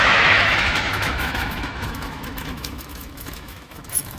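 A car passing by, its tyre and road noise swelling at the start and then fading away over a few seconds.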